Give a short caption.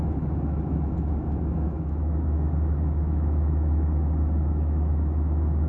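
Steady cabin noise of a Boeing 737 airliner in flight: a strong low hum under an even hiss.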